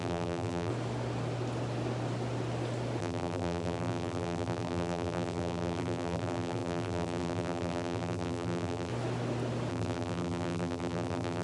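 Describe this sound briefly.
Hot tub jets running: steady churning, bubbling water over the even low hum of the jet pump.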